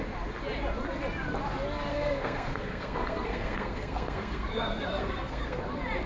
Zhaozhou Road, Shanghai - Walking on the street
Walking through the old neighborhoods, Walking on the street, About to be completely demolished the old community, Binaural recordings, Zoom H6+ Soundman OKM II